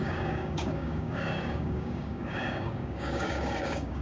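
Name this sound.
person eating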